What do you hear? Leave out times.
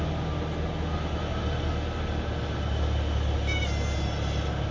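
Cessna 172's piston engine and propeller droning loudly through the cabin.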